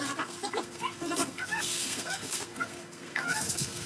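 An animal's short, high chirping calls, each rising and falling, repeated many times, with a few sharp rustles or knocks.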